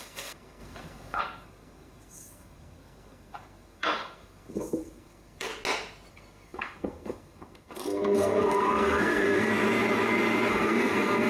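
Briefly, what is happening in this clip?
Handling sounds, rustles and a couple of sharp clicks, as dough goes into a steel stand-mixer bowl.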